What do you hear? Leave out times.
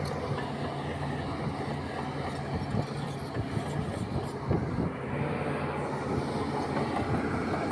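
Crawler bulldozer working: its diesel engine runs steadily under the continuous metallic clatter of its steel tracks.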